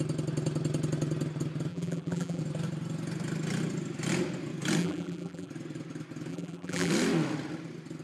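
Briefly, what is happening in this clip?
Regal Raptor Spyder 250 cruiser motorcycle idling through a stock muffler whose end cap has been drilled with holes to make it louder.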